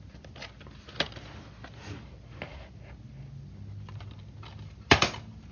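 Plastic DVD case being handled and turned over by hand: scattered light clicks and taps of the case, with one sharp, louder click about four and a half seconds in, over a low steady room hum.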